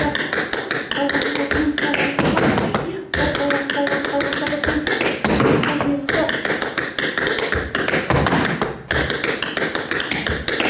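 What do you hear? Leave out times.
Tap shoes' metal taps striking a hard floor in a quick, continuous run of clicks and stamps, the rhythm of repeated Buffalo time steps (spank heel, step, fall-lap, shuffle change).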